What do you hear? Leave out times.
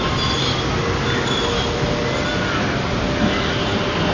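Steady distant city traffic hum.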